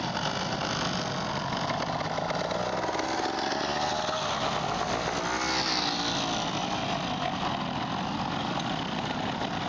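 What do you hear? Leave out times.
Trials motorcycle engines running at low revs with short throttle blips as a rider works over the obstacles.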